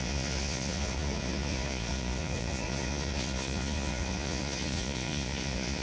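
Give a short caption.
Freight cars rolling past, mostly covered hoppers with boxcars: a steady, loud rumble of steel wheels on rail, with a thin steady high whine over it.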